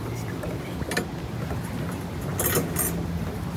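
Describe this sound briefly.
Pedal boat under way: the paddlewheel churning water in a steady low rumble, with several sharp knocks and splashes from the pedal drive and hull.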